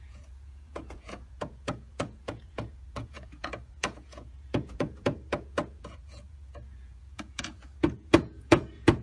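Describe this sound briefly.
Rubber mallet knocking on the back cap of a 1996 GMC Suburban's windshield wiper motor to shake the stuck cap loose.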